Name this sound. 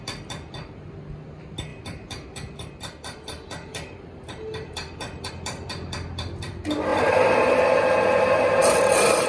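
metalworking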